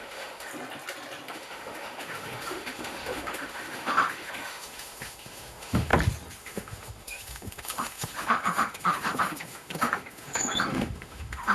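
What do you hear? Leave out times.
Water from a garden hose splashing steadily into metal pans of duck water.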